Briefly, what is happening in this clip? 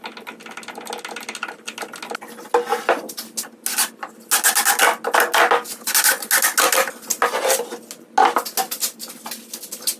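Pine chair parts being handled and set on a workbench: scattered wooden knocks, bumps and scrapes.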